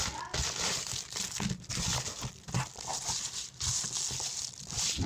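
A kraft paper mailer envelope being torn open and its packaging handled: irregular crinkling and rustling with short sharp crackles.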